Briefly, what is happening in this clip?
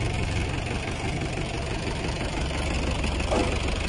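Tractor diesel engine idling steadily with a low rumble.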